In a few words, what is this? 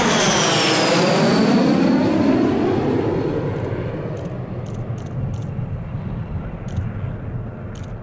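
jet aircraft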